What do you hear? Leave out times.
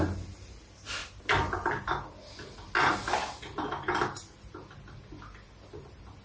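Scattered light clunks and metallic clicks of hand work on the engine as the piston is taken off its con rod and turned round, with the mechanic's jacket brushing close to the microphone.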